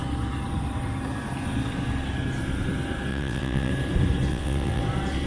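Small outboard motor on an inflatable dinghy, new and being run in, running steadily at low speed with a low drone and a faint steady whine. The sound breaks off suddenly near the end.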